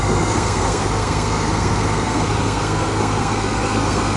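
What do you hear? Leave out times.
Steady rushing of floodwater from a burst water main, gushing and churning across the ground.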